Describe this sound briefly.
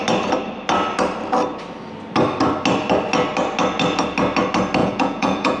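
Chipping hammer knocking slag off a fresh stick weld clamped in a bench vise.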